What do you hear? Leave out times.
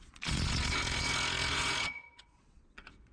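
Cordless impact wrench hammering on the flywheel bolts of an engine to loosen them. It goes in bursts.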